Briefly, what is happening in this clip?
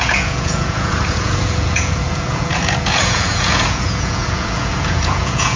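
Corded electric drill running as it drills into the corner of an aluminium window frame, with a few sharp metallic clicks.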